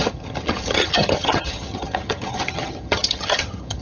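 A cardboard trading-card box being opened by hand: its lid and sleeve slide and rub, with a few sharp taps and clicks and light rustling of card stock.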